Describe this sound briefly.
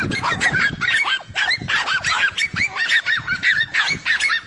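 A large group of fowl calling at once, a dense, continuous chorus of many short overlapping calls.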